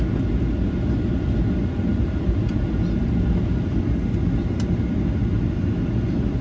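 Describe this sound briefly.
Steady low rumble inside the cabin of a Boeing 737-900ER, from its engines and airflow, with a faint steady whine above it.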